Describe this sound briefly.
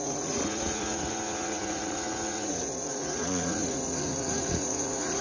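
Pneumatic carving hammer driving a chisel into marble: a continuous rapid buzz whose pitch wavers up and down.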